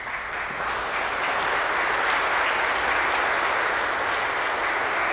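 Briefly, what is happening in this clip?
Audience applauding in a large, echoing cathedral after an organ piece.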